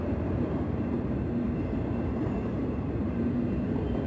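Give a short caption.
BNSF freight train passing close by.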